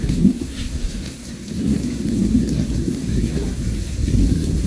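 Thunder rumbling low and rolling, easing off briefly and then building again toward the end.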